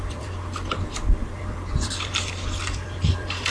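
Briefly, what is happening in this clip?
Stiff paper strips being folded in half and creased by hand: faint, scattered rustles and soft clicks, with strips set down on a wooden tabletop.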